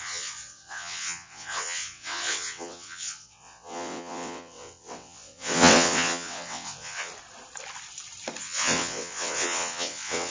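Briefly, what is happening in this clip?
Water splashing and sloshing in a plastic tub as hands break up and squeeze a soaked sand-cement block under water, with many irregular splashes.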